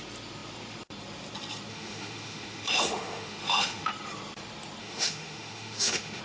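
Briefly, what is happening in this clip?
A knife carving a roast leg of lamb on a plate.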